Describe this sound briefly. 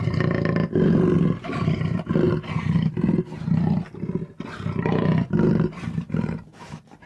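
Farm animals calling.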